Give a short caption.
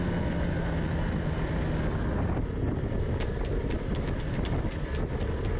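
Motorcycle engine running on the move, with wind on the microphone.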